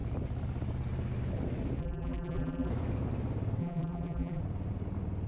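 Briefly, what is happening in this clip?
ATV engine running steadily while riding.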